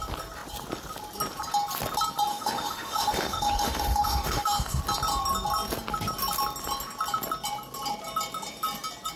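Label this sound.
livestock bells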